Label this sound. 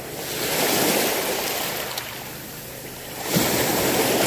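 waves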